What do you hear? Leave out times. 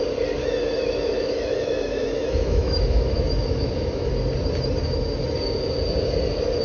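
Radio-controlled Liebherr 954 model excavator working.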